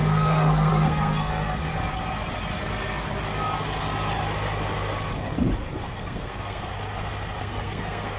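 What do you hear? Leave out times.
Deutz-Fahr tractor's diesel engine running steadily under load while it pulls a working Grimme SE 75-55 single-row potato harvester, with a steady low hum.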